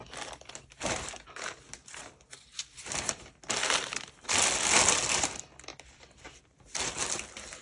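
A thin clear plastic bag crinkling in a string of irregular bursts as it is handled with balls of yarn inside. The longest and loudest burst comes about three and a half to five and a half seconds in.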